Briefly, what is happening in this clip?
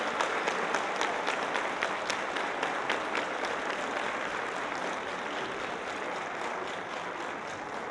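An audience of schoolgirls applauding.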